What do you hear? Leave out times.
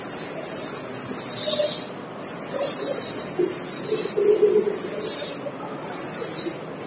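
Cloth duster wiping chalk off a blackboard.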